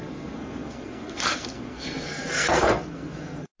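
Glass mason jars of sterilized rice being handled and set down on a counter: two short rubbing scrapes over a steady background hum.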